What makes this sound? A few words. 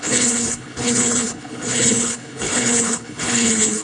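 rotary grinder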